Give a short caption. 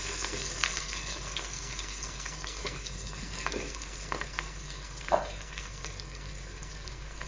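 Sliced onions dropped into hot oil and ghee: a loud burst of sizzling as they land, easing into a steady frying sizzle with a few sharp clicks.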